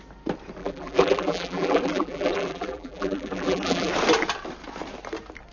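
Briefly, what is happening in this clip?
A brown paper bag rustling and crinkling as store goods are stuffed into it.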